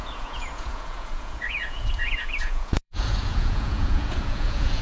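Wind rumbling and buffeting on the microphone, with small birds chirping in a couple of short quick phrases around one and a half seconds in. The sound drops out for a moment near the middle, then the wind rumble carries on under a faint steady high hiss.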